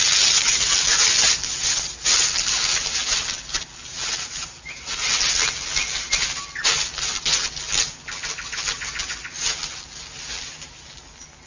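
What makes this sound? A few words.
rustling leaves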